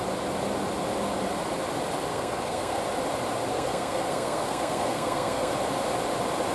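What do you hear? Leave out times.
Ex-Tokyu 7000-series stainless-steel electric train approaching slowly, its running noise growing gradually louder over a steady hiss.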